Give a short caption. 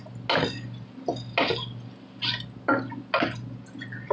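Spatula knocking and scraping against the side and bottom of a cooking pot as chicken pieces are stirred.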